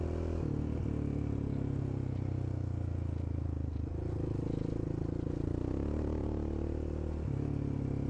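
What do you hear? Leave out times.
Yamaha Raptor 700 ATV's single-cylinder four-stroke engine running at trail speed.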